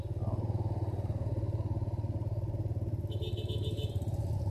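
Motorbike engine running steadily while riding along a road, its exhaust pulsing evenly, with a brief high-pitched sound a little over three seconds in.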